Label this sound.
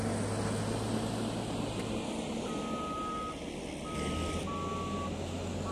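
motor grader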